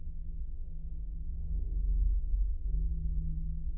Salakas, Lithuania, church water pipe
lstening to the highest lithuanian(built entirely from stone) church's waterpipe. very low frequencies!